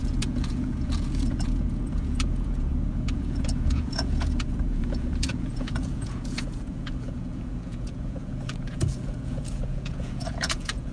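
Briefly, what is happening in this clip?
Jeep driving with its engine running steadily, with frequent rattling and jangling clicks over it.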